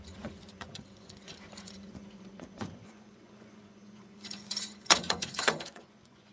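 Handling noise as a hooked peacock bass is held and unhooked in an aluminium boat: scattered clicks and knocks, then a louder flurry of clattering and thrashing about four and a half to six seconds in, a sharp click near the end, all over a steady low hum.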